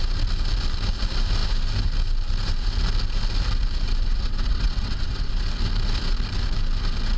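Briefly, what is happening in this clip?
Wind rushing over a car's trunk and road noise from a 2008 Hyundai Sonata on the move, with a steady low rumble.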